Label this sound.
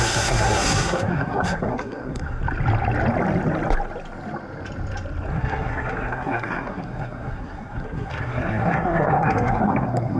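bubbles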